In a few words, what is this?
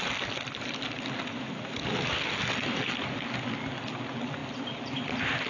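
rustling leaves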